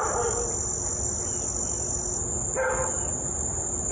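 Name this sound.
dog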